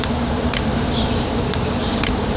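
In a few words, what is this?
computer mouse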